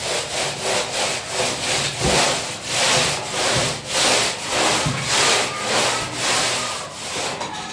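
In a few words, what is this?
paintbrush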